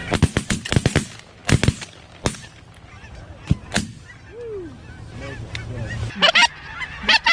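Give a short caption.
Geese honking.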